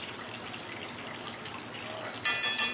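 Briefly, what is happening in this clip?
Squirrel pieces in cornstarch batter sizzling steadily in hot oil in a cast iron skillet.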